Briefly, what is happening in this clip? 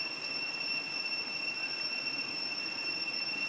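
Steady high-pitched whine, one unchanging tone with a fainter one about an octave above it, over a constant hiss.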